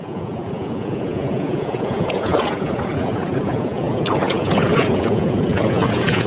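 Fast-flowing muddy floodwater rushing steadily, with a few sharper splashes about two, four and five and a half seconds in.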